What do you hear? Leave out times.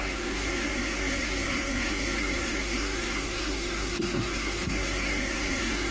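Steady electrical mains hum and buzz from the audio system.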